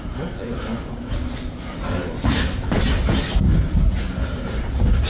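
Boxing gloves landing in sparring: a handful of sharp punch impacts in the second half, the loudest about three and a half seconds in.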